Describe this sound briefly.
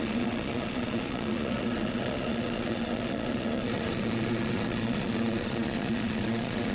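Vertical milling machine running, its spindle motor giving a steady low hum with an even mechanical whir over it.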